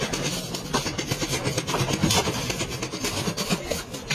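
Rubbing and scattered clicks of a car's wiring harness being pulled and handled against sheet-metal body panel, over a steady din of workshop and engine noise.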